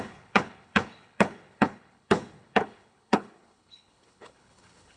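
Thick Bondo body filler on a car body being chipped off with a series of sharp, evenly spaced blows, about two a second. Eight strikes, stopping about three and a half seconds in, then a faint tap near the end.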